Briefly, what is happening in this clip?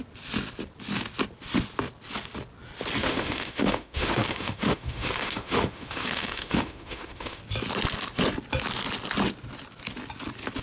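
Hands pressing and squeezing a large, thick slime, making many short sticky crackles and pops.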